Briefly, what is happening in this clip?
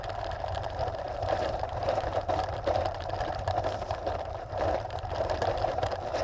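A Trek Top Fuel 9.8 full-suspension mountain bike coasts down a gravel road. Its rear freehub ratchets in a steady buzz, over the rumble of the tyres and small knocks and rattles from the loose stones.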